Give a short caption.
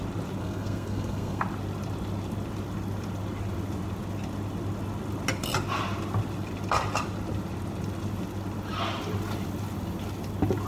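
Sambal with coconut milk cooking down in a frying pan, a steady low sizzle and bubble, with several sharp knocks on the pan or the counter.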